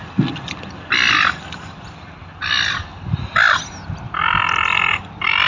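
Silver gulls calling: about five short squawks, closer together and more continuous toward the end.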